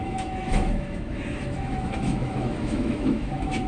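Passenger train running at speed, heard from aboard the coach: a steady rumble with a faint tone that comes and goes, and pairs of sharp clicks from the wheels crossing rail joints, about half a second in and again near the end.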